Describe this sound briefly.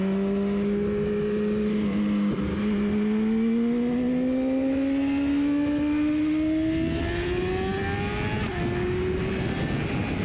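BMW S1000RR's inline-four engine accelerating hard.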